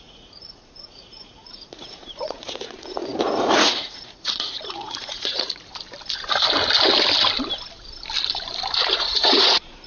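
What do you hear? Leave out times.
Water sloshing and splashing around a man's legs as he wades through shallow, weedy pond water.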